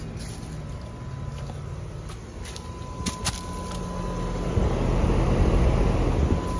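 Trane XR13 outdoor AC/heat-pump unit running rough, a steady low hum under a loud, harsh mechanical noise that swells for a couple of seconds past the middle; it sounds like hell.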